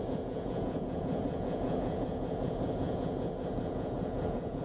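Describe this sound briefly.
Diesel-electric locomotive engine running close by, a steady heavy diesel rumble.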